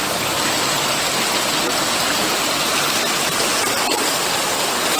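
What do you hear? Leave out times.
Shallow rocky river rushing steadily over stones.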